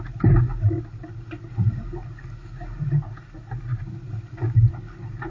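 An Olson 25 sailboat under way in chop: a steady low rumble of water along the hull, broken by irregular thumps and knocks. The two loudest thumps come right at the start and just under half a second in.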